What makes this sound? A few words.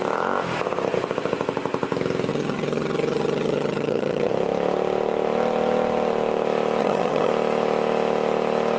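scooter engine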